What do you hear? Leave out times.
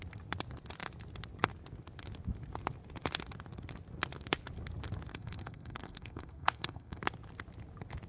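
Wood campfire crackling and popping: irregular sharp pops over a low rumble.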